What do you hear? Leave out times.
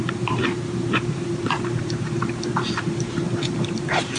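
A person chewing a mouthful of shrimp fried rice: faint, scattered small clicks of chewing over a steady low hum.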